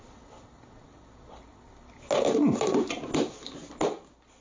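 A man's brief wordless murmur, then two sharp clicks a little over half a second apart.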